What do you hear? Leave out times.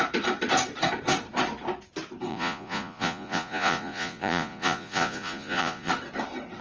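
Rasp or file cutting a hickory axe-handle blank in quick repeated strokes, with a few short pauses.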